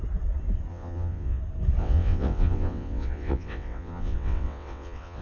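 Wind rumbling on the microphone while a gill net and its plastic float are hauled by hand over the side of a small boat on a fast-flowing river. A few sharp knocks come about two and three seconds in.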